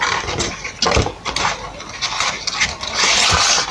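A small cardboard box being handled and opened: light rustles and clicks of the card, a sharp tap about a second in, and a longer sliding scrape near the end as the inner tray is pulled out of the sleeve.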